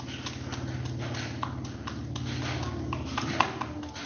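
H'mông chicken pecking feed from a clear plastic cup, its beak striking the cup in quick, irregular taps, one sharper tap about three and a half seconds in. A steady low hum runs underneath.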